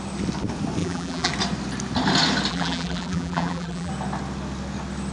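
A large engine running steadily with a low drone, with a short hiss about two seconds in.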